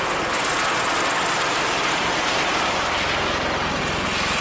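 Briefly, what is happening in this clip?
A Marine MV-22 Osprey tiltrotor flying low overhead with its rotors tilted up, loud and steady.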